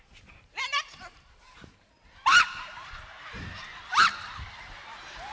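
A person's short, high-pitched cries: a brief one about half a second in, then two loud ones about two and a half and four seconds in, the last rising in pitch.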